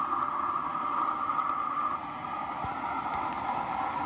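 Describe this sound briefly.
Forced-air furnace running: a steady roar from the burner and its electric air blower, with a constant whine on top.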